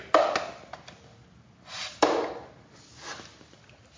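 Two light knocks about two seconds apart, each trailing off briefly.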